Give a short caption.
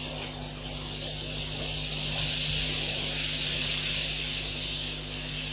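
Steady high-pitched hiss of night-time outdoor ambience over a low, even electrical hum.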